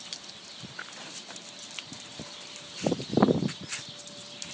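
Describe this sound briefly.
Dogs at play.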